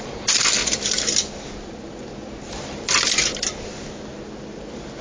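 Metal spoon scraping and clinking against ceramic dishware in two short bursts, about half a second in and again about three seconds in, as roasted cauliflower is spooned onto a plate.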